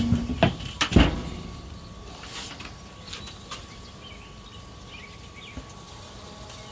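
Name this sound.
smoker lid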